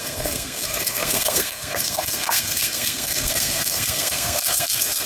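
Cleaver blade scraping scales off a whole fish lying on a slab of bark, in quick repeated strokes. The strokes start about half a second in and grow louder and faster toward the end.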